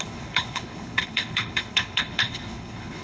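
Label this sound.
flintknapping billet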